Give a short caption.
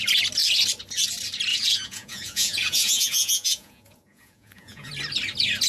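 Budgerigars chattering and warbling: repeated bouts of fast, scratchy chirps with a few brief pauses.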